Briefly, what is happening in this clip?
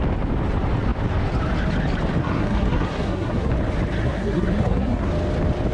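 Go-kart engine running at racing speed, heard from the kart itself under heavy wind buffeting on the microphone.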